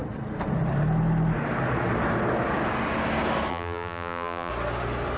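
Car engine and road noise from a car driving along a street. The sound builds about half a second in, is loudest from about one and a half to three and a half seconds in, then eases slightly.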